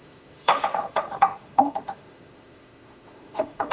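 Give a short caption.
Small metal clicks and clinks as the counterweight gear of a Predator 420 engine is fitted into the open crankcase and its teeth meshed with the crankshaft gear.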